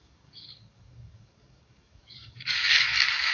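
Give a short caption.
A few faint chirps.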